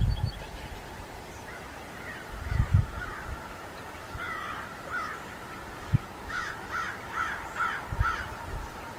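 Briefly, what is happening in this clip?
Outdoor ambience with birds calling.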